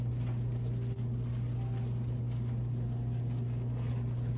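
Steady low machine hum, with a few faint clicks over it.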